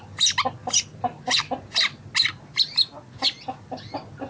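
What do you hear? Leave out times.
Young long-tailed shrike singing: bursts of short, sharp, high chattering notes.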